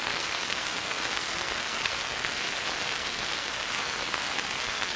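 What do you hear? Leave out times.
Steady hiss of an old film soundtrack, with no other sound in it.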